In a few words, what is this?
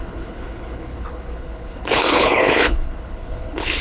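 noodle slurping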